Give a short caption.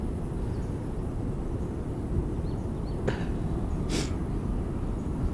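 Outdoor ambience by a pond: a steady low rumble of wind and handling on the microphone.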